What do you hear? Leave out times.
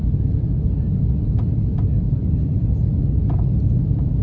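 Airliner cabin noise heard from a passenger seat: a steady, loud, low rumble of the engines and rushing air.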